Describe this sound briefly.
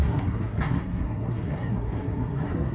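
Tram running along its track, heard from inside the driver's cab: a steady rumble of motor and steel wheels on rails.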